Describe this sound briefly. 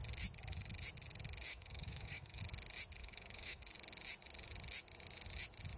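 Cicadas singing.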